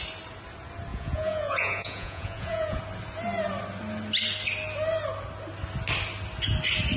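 Baby macaques giving short, high-pitched rising squeaks, about four of them a couple of seconds apart, with the crinkle of a plastic snack bag being handled.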